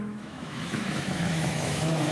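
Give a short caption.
Audi quattro rally car's turbocharged five-cylinder engine revving hard and changing gear, its pitch climbing and dropping again and again. It comes with stretches of tyre and gravel noise as the car drives through corners.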